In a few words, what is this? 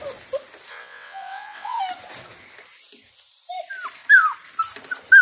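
puppy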